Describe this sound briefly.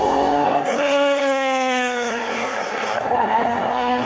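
Porsche 911 RS 3.0 rally car's air-cooled flat-six engine driven hard, its note climbing in pitch again and again and dropping at each gear change and lift-off as the car passes.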